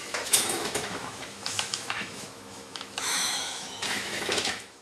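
Soft rustling and movement noises in a quiet small room, with a couple of brief noisy swells.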